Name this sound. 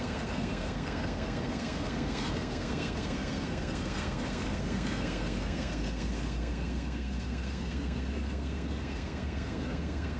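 freight train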